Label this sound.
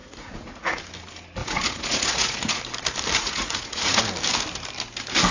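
tissue paper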